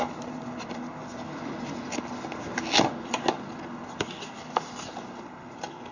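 Cardboard phone box being handled and opened by hand: light scrapes, rubs and taps of card, the inner tray sliding out, with the loudest scrape about three seconds in.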